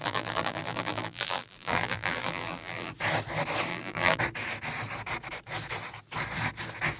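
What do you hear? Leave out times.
Paintbrush scrubbing paint onto paper in quick, repeated scratchy strokes.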